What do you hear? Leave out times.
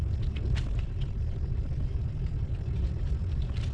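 Steady low rumble of wind and road noise on the microphone of a bicycle riding over an interlocking-brick path.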